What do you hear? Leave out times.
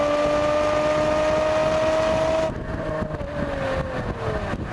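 Nissan Skyline GT-R R33 V-Spec's twin-turbo RB26DETT inline-six running under full throttle, fitted with N1 turbos. It climbs in pitch through the gears.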